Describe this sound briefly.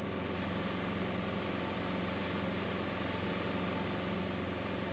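Light aircraft's propeller engine droning steadily at climbing power, heard from the cockpit.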